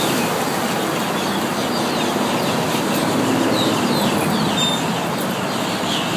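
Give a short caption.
A huge flock of starlings calling all at once: a dense mass of short, overlapping falling notes, over steady road traffic.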